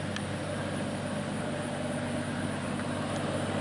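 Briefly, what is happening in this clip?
Allis-Chalmers 8550 four-wheel-drive tractor's turbocharged 731 cubic inch diesel engine running steadily under load while it pulls a disk harrow. The sound grows gradually louder as the tractor comes closer.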